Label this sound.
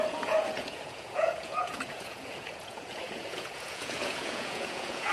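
dog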